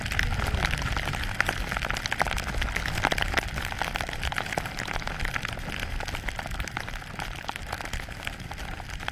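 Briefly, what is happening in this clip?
Skis running through deep powder snow, a continuous hiss and crackle of spraying snow, with low wind rumble on the camera microphone.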